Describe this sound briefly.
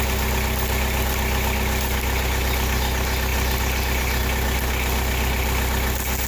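An engine idling steadily, a low even hum.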